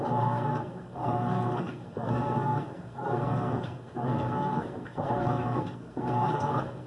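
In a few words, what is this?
machine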